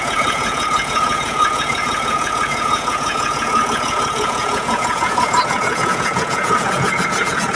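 Tractor's diesel engine running steadily, with a steady high whine over it.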